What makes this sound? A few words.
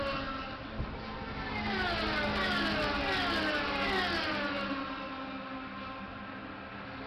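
race car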